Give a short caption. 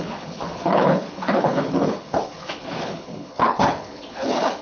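Hollow plastic Jolly Ball, holed and loaded with carrots, being nosed and rolled about by a horse. It knocks and bumps irregularly against a wooden stall wall and a concrete floor.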